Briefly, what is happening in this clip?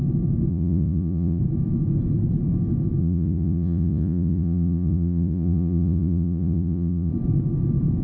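Steady cabin noise inside a jet airliner climbing after takeoff: a deep, even rumble of engines and airflow with a few faint steady whining tones above it.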